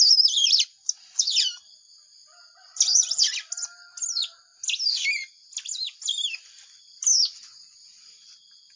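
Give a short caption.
Two-month-old Asian small-clawed otter pup giving repeated high-pitched chirps and squeals in bursts.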